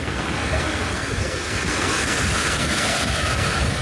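Sea waves washing up on a beach, one surge swelling to a hiss in the middle and then easing off, with wind buffeting the microphone.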